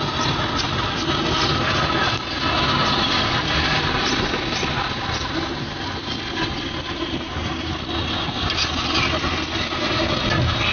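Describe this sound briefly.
Steady hissing noise with a low rumble at a street-side deep-fry stall, where fries are frying in a wok of hot oil.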